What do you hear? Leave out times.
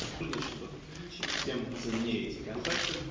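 Rapid, overlapping clicking of press photographers' camera shutters firing in bursts, with indistinct talking among the people in the room.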